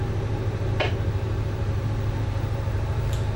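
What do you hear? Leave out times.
A tugboat's diesel engine running with a steady low drone, with a few faint clicks.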